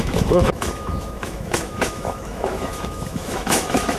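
Footsteps on a tarmac street with irregular knocks and rattles, a short bit of a voice just under a second in, and a sharp knock near the end.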